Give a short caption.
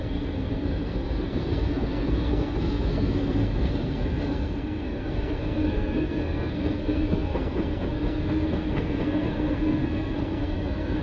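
Norfolk Southern freight train's cars rolling past, a steady continuous rumble of wheels on rail.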